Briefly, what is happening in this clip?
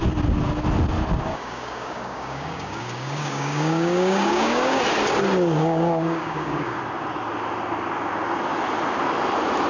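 Supercar engines accelerating hard, the exhaust note climbing and dropping repeatedly through upshifts.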